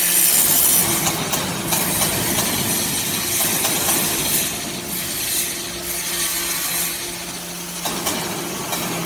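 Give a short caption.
Hydraulic briquetting press for aluminium scrap chips running: a steady low hydraulic-pump hum under loud, continuous mechanical noise that changes character several times as the machine works.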